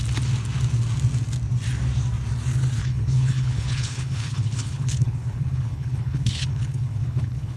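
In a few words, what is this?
crumbling concrete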